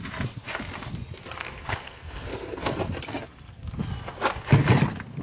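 Irregular clicks, scrapes and knocks of a two-stroke ATV carburetor being handled and turned in a plastic tub while its main jet is worked loose. There are a few sharp metallic clinks about two and a half seconds in, and louder knocks near the end.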